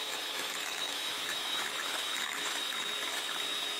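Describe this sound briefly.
Electric hand mixer running at medium speed with a steady high whine and irregular clicks of the beaters in the batter.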